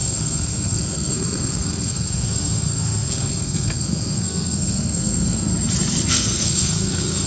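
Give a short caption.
Insects calling in a steady high-pitched drone over a low rumble, with a few faint clicks.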